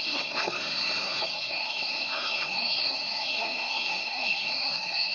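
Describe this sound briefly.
Night-time chorus of crickets: steady, high-pitched trilling that pulses evenly, with no owl calls heard.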